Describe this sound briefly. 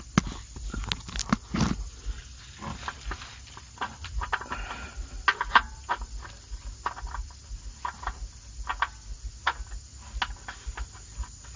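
Engine oil dripping out of a Daihatsu Hijet Cargo's drain into a catch pan during an oil change.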